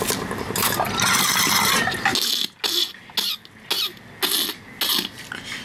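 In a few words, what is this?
bong and cough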